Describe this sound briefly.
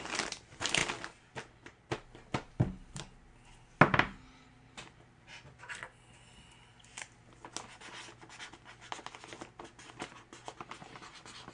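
Plastic poly bags crinkling and rustling as bagged jerseys are handled on a desk, with a couple of knocks and scattered small clicks.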